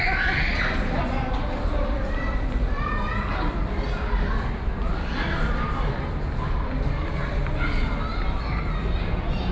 Sitting in the park near the entrance plaza, Binaural recording, Zoom H6+ Soundman OKM II
Huangpu, Shanghai, China, November 2013